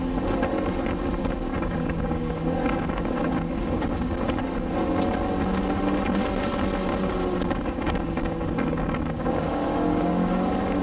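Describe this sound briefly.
Car engine heard from inside the cabin, its revs rising and falling over steady road and tyre noise.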